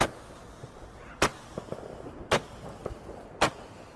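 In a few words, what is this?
roman candle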